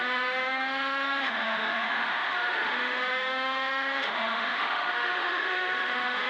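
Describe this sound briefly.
Citroën C2 R2 Max rally car's four-cylinder engine, heard from inside the cabin, driven hard.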